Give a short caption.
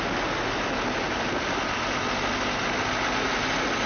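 Diesel farm tractor engines running as a line of tractors drives slowly past one after another, the engine note shifting as each passes.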